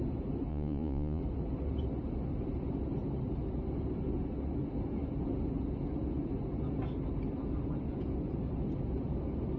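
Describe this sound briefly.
Steady low rumble of an Airbus A320neo in flight, heard inside the cabin beside the wing: Pratt & Whitney PW1100G geared turbofan engines and airflow over the fuselage.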